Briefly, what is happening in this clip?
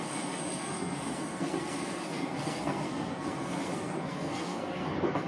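Running noise heard inside a Keihin-Tohoku Line commuter train car at speed: a steady rumble of wheels on rail with faint regular clicks, and a thin high squeal above it.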